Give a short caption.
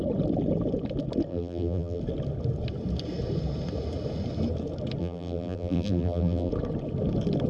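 Underwater sound on a coral reef: a dense low rumble and crackle of moving water and bubbles, with scattered sharp clicks.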